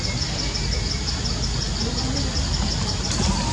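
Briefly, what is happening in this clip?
Steady insect chorus, a continuous high, rapidly pulsing buzz, with a few faint clicks and brief short calls over it.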